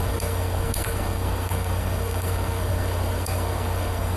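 Computer mouse clicking as edge loops are selected one after another: about eight sharp, irregularly spaced clicks, two of them in quick succession near the end, over a steady low electrical hum.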